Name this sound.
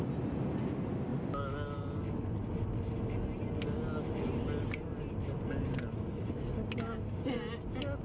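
aircraft cabin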